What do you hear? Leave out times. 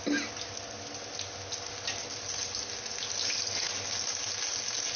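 Batter-coated pumpkin flower fritters sizzling and crackling in hot mustard oil in a kadai.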